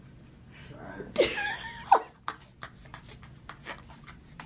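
A brief murmured voice sound about a second in, with no clear words, then a run of light clicks and rustles.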